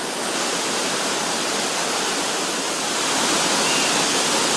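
Waterfall pouring down a steep rock face: a steady rush of falling water.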